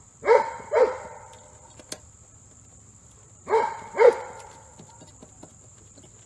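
Golden retriever barking in the background: two double barks, the first about half a second in and the second about three seconds later.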